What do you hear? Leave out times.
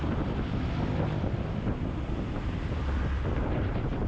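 Wind buffeting the microphone over the running engine of a Honda ADV160 scooter and the road noise of the surrounding traffic, at a fairly steady level.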